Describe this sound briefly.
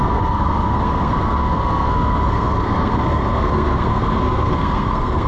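Racing kart's small single-cylinder engine held at high revs under throttle. It is a steady drone whose pitch drifts slowly up and down through the corners, with wind rumble on the kart-mounted camera's microphone.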